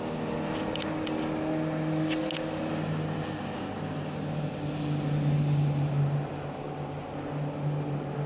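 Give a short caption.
Outboard motor of a rigid inflatable boat running at speed.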